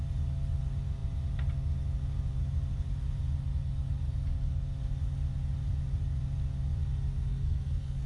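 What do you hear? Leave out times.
Ferry's engines running in a steady low rumble with wind on the microphone.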